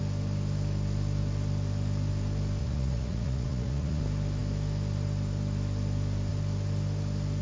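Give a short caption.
Steady electrical hum and buzz with a faint high whine, the noise floor of an old film soundtrack.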